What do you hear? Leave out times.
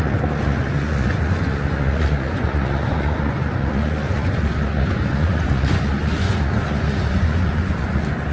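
Steady wind rumbling on the microphone by open river water, with small waves lapping against the stone shoreline.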